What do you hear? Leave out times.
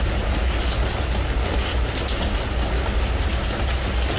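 Spring rain falling on a pressure-treated wooden deck: a steady patter with many separate drops ticking close by, over a low steady rumble.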